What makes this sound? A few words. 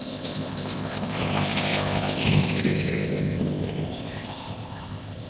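military vehicle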